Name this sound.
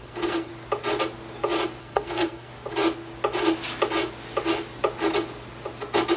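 file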